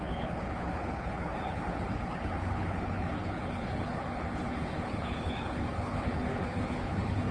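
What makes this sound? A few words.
forklift engine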